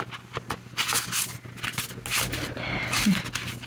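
Paper ink swatch cards being handled and flipped: faint, scattered rustles and light taps.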